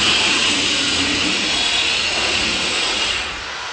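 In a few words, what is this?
background hiss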